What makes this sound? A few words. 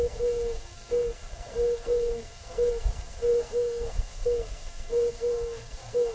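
animal calls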